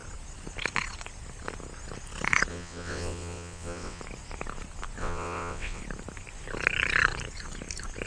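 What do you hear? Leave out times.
A cat moving over dry leaf litter: scattered rustles and crackles over a low steady rumble, with a few short, brighter sounds.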